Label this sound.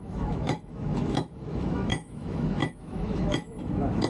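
hammer on anvil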